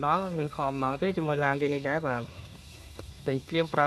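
Speech only: a person talking, with a pause of about a second in the second half.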